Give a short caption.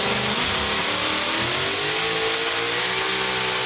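Two-wheel-drive pulling truck's engine at full throttle under the load of a pulling sled.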